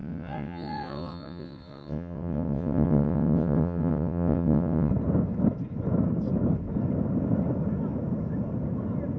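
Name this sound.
wind noise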